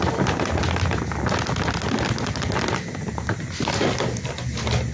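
Flour being sifted through a mesh sieve into a glass bowl: a rapid run of light ticks as the sieve is shaken, which stops about three seconds in, followed by a few faint clicks.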